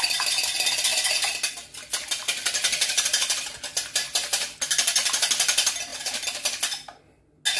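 Wire whisk beating an egg in a glass bowl: rapid, steady clicking and scraping of the wires against the glass. It comes in spells, with brief breaks and a half-second pause near the end before a last short burst.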